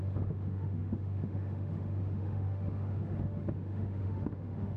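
Outboard motor of a zodiac inflatable boat running at a steady, low drone, with wind buffeting the microphone.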